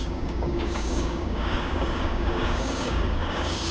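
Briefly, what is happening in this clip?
Steam locomotive 49671 (JNR Class 9600) moving forward under compressed air instead of steam.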